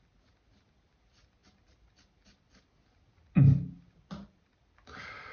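A sharp, loud knock about three seconds in and a smaller knock just after, like hard objects set down on a bathroom surface. A soft hiss follows near the end.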